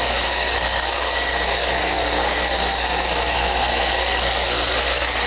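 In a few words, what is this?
hair dryer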